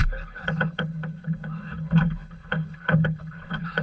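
Small outboard boat on the water: irregular knocks and clicks of the hull and gear over a steady low hum, with a loud thump right at the start.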